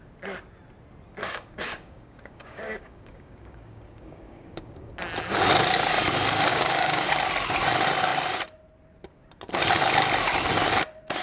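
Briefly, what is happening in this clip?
Drill with a step bit (unibit) cutting through the metal end housing of a vacuum pump's motor, enlarging a starter hole. A few brief bursts come first.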